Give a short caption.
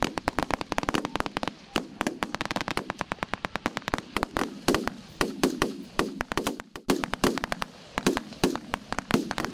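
Live small-arms fire from several rifles and machine guns: many sharp shots, some single, many in rapid strings and bursts, overlapping almost throughout.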